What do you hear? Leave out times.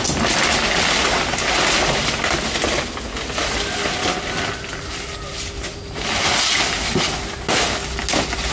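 Large fan palm leaves rustling and swishing as they are cut and gathered into a bundle, with irregular sharp snaps and chops as the leaf stalks are cut through.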